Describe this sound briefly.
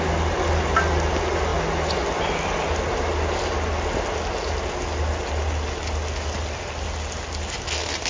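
Food sizzling in a frying pan over campfire coals on a high heat.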